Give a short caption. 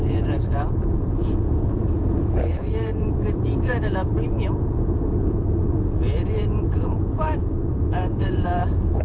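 Steady low rumble of road and engine noise inside the cabin of a Proton X50 being driven, with a voice talking on and off over it.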